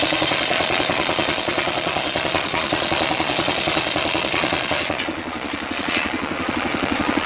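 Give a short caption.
Engine-driven circular saw ripping a waru log lengthwise. The engine runs steadily with a fast pulse, under the hiss of the blade cutting through the wood.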